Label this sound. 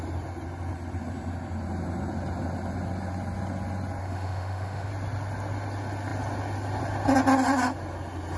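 motor grader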